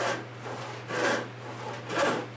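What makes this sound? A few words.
hand saw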